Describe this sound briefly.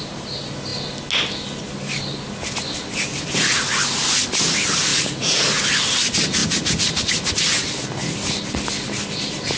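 Head massage.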